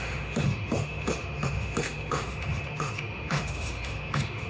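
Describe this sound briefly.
A fork knocking and scraping in a bowl while mixing guacamole.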